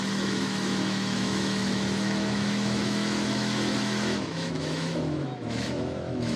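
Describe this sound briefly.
Mud-bogging four-wheel-drive engines running hard at high revs while a vehicle churns through a mud pit. The engine note holds steady for a long stretch.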